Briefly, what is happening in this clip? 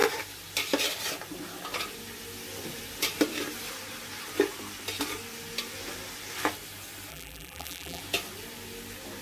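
Spoon stirring chicken pieces in an aluminium pot, knocking and scraping against the pot's sides in irregular strokes over a light sizzle of frying.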